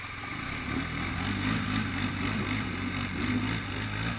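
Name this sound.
ATV engine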